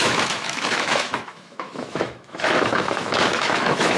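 Brown paper takeout bags rustling and crinkling as they are opened and unpacked by hand. Two long bouts of rustling with a short lull between them.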